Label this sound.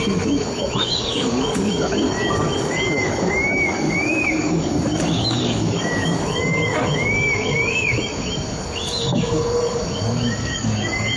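howler monkey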